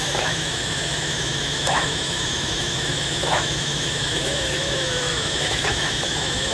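Steady insect chorus, an even high-pitched drone, over a faint low hum with a few soft ticks. Near the end a brief pitched call rises and then holds.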